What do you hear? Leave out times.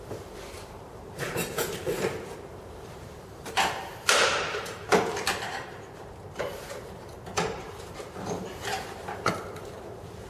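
Irregular knocks and clanks of metal on steel as the Land Rover Defender's radiator-frame brackets are worked with hand tools.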